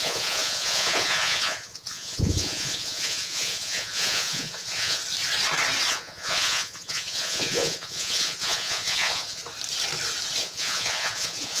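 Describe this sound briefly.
A bare hand mixing and kneading a moist, oily dough of ground peanuts, sugar and egg in a wooden bowl, making irregular wet rubbing strokes of uneven rhythm.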